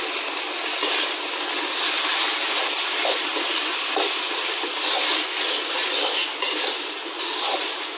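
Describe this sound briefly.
Macaroni and egg sizzling in oil in a hot wok, with a metal spatula scraping and knocking against the pan as it is stir-fried.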